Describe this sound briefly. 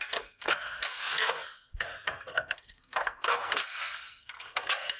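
Flathead screwdriver prying the black plastic bezel off the chrome trim of a 2019 Mercedes-Benz C-Class LED headlight: plastic scraping and creaking.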